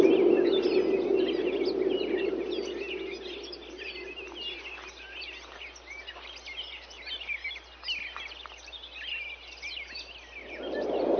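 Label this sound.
wind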